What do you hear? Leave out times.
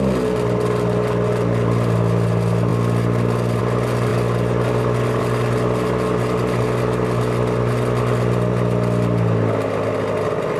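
BMW M140i's 3.0-litre turbocharged straight-six on a cold start, heard at the tailpipes.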